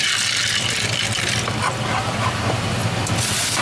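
Knife scraping and tapping on a wooden cutting board: a scrape at the start, a few light knocks, and a second scrape near the end.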